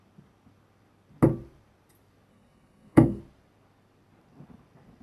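Two steel-tip darts striking a Winmau bristle dartboard, one sharp thud each, about 1.7 seconds apart.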